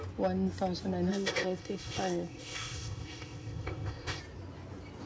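A voice talking, with a sharp clink about one and a half seconds in and another near four seconds, as metal kitchenware is handled, over a steady low hum.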